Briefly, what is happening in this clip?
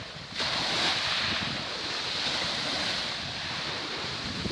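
Choppy sea water washing and lapping near the shore, with wind rushing and buffeting the microphone in irregular gusts.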